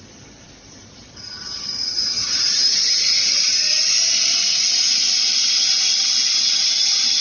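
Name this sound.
vacuum pump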